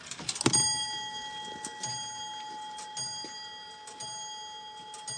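The bell of an early tall case clock's weight-driven, iron-plated strike movement. The hammer hits the bell sharply about half a second in and then goes on striking about once a second, striking the hour, with the bell ringing on steadily between blows.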